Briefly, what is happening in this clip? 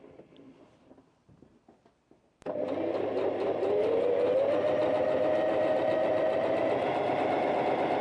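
Bernette 05 Academy sewing machine stitching a straight seam through denim with a jeans needle.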